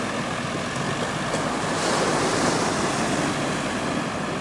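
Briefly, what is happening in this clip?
Waves washing up the beach mixed with a farm tractor's diesel engine running as it tows a boat out of the surf on a taut rope, with wind buffeting the microphone.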